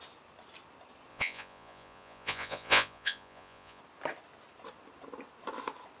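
A few sharp clicks and knocks from small hard plastic and metal parts handled and set down on a wooden workbench. The loudest knock comes about a second in, with a quick cluster of clicks a second or so later.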